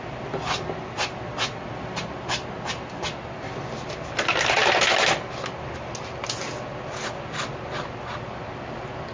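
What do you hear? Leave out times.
Handling noises from plastic paint squeeze bottles: scattered light clicks and taps.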